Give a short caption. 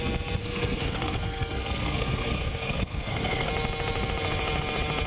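Puch Maxi S moped's single-cylinder 49 cc two-stroke engine running under way at a steady cruising speed, holding a steady note, with wind rushing over the microphone.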